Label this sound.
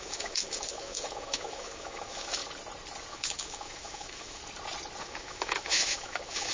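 twigs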